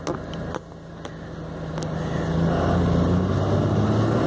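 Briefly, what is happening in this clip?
Truck engine heard from inside the cab while driving in slow traffic, its pitch stepping up and down several times as the truck speeds up and slows.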